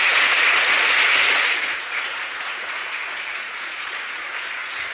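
Audience applauding, loudest for the first couple of seconds and then settling into softer, steady clapping.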